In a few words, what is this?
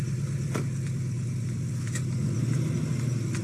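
engine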